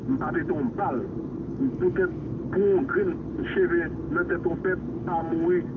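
A person talking continuously over a steady low background rumble.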